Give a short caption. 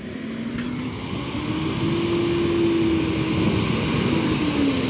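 Garbage truck's diesel engine driving past.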